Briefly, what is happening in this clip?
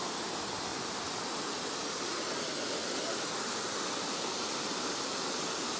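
Muddy floodwater rushing over and through gaps in a stone masonry weir.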